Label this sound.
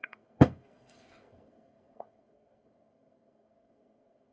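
drinking glass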